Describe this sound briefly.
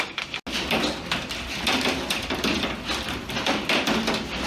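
Hailstones pelting the window glass and the house: a dense, irregular clatter of sharp knocks over the steady hiss of the storm as the hail gets heavier.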